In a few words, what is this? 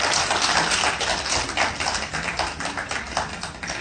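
applause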